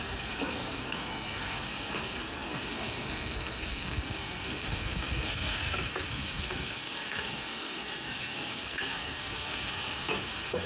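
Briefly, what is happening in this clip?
Food sizzling in hot oil in a wok while a metal wok spatula stirs and scrapes it round the pan, with a few sharp clanks of the spatula against the wok that ring briefly.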